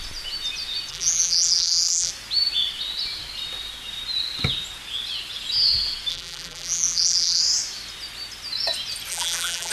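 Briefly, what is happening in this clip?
Small birds chirping over and over in short high calls, with a few sharp knocks of kitchenware being handled.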